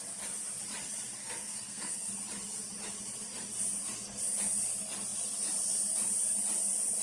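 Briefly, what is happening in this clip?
Autoprint small sheet-fed offset printing press running: a steady mechanical hum with a regular clatter from its sheet-feeding mechanism, over a constant air hiss.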